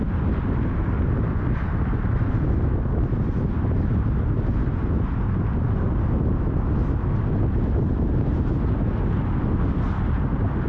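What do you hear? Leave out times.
Steady road and wind noise from a car driving on a highway, with wind buffeting the microphone.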